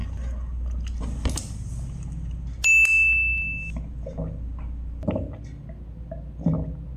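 Fingers scraping and tapping on a stainless steel tray. Then one bright metallic ding about two and a half seconds in, ringing on a single high note for about a second, and a couple of light knocks later.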